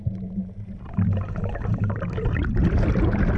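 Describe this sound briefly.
Scuba diver breathing through a regulator underwater.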